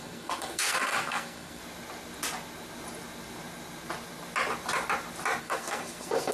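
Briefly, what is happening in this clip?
Cardboard packaging being handled and pulled at by hand while a toy's transmitter is worked free of its insert: irregular rustles, scrapes and clicks.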